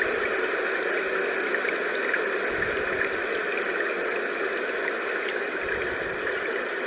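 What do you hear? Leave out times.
River water running over a stony bed at the shore: a steady rushing, with faint low rumbles coming and going.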